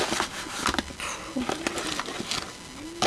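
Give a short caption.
Plastic and card packaging crinkling and rustling as items are handled and unpacked, with scattered light clicks and taps.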